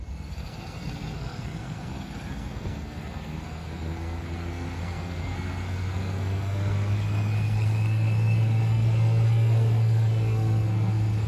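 Turboprop aircraft running, a steady low propeller hum under a high turbine whine, growing steadily louder and loudest about seven and a half to ten and a half seconds in.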